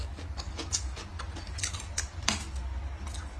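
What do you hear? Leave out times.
Close-miked eating sounds: chewing and crunching of stir-fried green peppers and braised pork, with chopsticks clicking against a ceramic bowl, many short sharp clicks and crackles at irregular intervals over a steady low hum.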